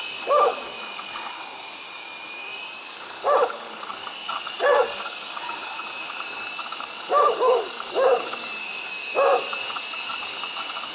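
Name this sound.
RC helicopter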